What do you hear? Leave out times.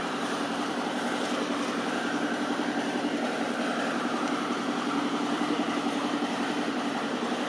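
A steady mechanical hum like an engine running, unchanging throughout, with three short high-pitched sounds spread through it.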